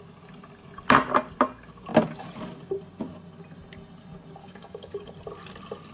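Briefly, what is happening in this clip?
A thin stream from a kitchen tap running into a stainless steel sink.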